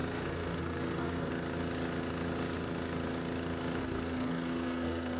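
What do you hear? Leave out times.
Pressure washer running steadily while a rally car is sprayed down: a continuous motor hum with the hiss of the water jet.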